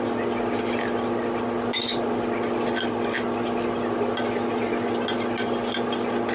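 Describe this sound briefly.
Metal spoon scooping thick coconut cream out of a tin can and knocking it off against the can and a glass mixing bowl: irregular light clinks and scrapes, a dozen or so, over a steady low hum.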